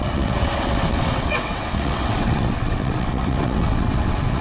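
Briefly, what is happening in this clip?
Fire trucks responding.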